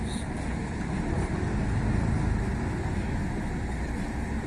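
Inside a moving MAN 18.280 coach: the steady low rumble of its D0836 six-cylinder diesel engine mixed with road noise.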